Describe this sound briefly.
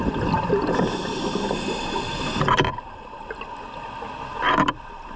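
Scuba divers' exhaled bubbles gurgling from their regulators, recorded underwater over a steady hum.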